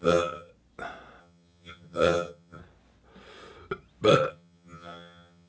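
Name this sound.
burp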